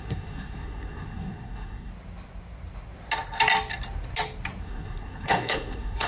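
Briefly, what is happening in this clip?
Sharp, separate metal clicks and clinks from hand tools and a metal bracket being handled.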